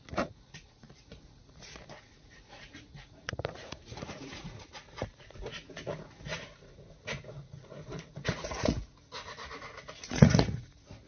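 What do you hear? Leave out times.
Kittens' paws pattering and scratching on cardboard as they scramble and play, a scatter of irregular scuffs and clicks.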